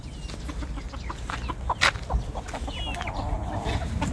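Silkie chickens clucking quietly, with a few short high chirps and scattered clicks, one sharp click about two seconds in.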